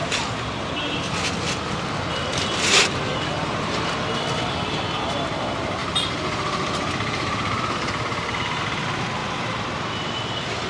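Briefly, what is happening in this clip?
Busy street ambience.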